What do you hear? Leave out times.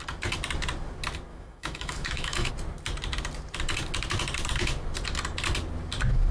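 Typing on a computer keyboard.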